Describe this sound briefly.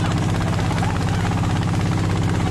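A motorboat's engine running steadily as the boat travels along the river, with a fast, even beat.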